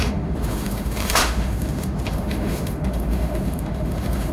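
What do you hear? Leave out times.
Kitchen handling sounds.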